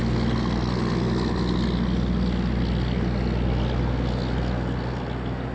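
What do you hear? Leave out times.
Heavy diesel trucks driving past one after another, their engines running hard and low, with abrupt cuts between passes.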